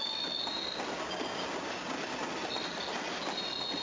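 A freight train of loaded open hopper cars rolling past with a steady rumble and clatter. The wheels squeal high and thin for about the first second, and again from about three seconds in.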